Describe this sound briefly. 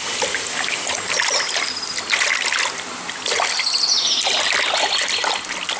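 Water splashing hard and irregularly as a hooked fish thrashes in a small waterhole and is hauled out, with birds chirping.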